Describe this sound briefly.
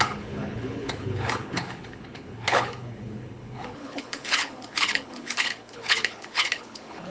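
Hand-lever guillotine cutter chopping a dried Phellinus linteus (sang-hwang) mushroom into thin slices.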